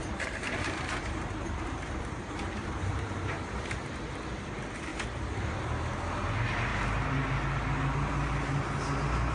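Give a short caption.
Pneumatic nail gun firing into the wooden bracing of glass crates.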